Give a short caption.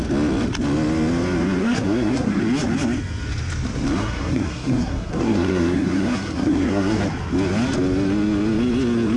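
Dirt bike engine heard from the bike itself during a harescramble race, its pitch repeatedly rising and falling as the rider works the throttle. Knocks and rattles from the rough trail run through it, with wind noise on the microphone.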